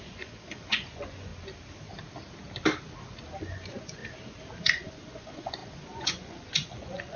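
Close-miked eating of grilled shrimp and cuttlefish: quiet chewing broken by five sharp mouth clicks and smacks, spaced a second or two apart, with a few fainter ticks between.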